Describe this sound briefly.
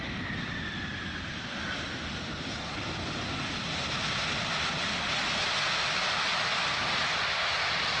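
Jet engine noise from a Boeing 747-400 freighter's four engines during its landing rollout.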